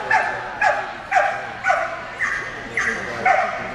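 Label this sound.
dog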